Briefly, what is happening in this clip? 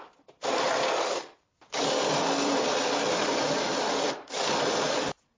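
Drill press running, its 1¼-inch spade bit boring through a hardwood board in three spells of cutting, with the motor running steadily in between. Before that, several short snippets of noise broken by abrupt cuts.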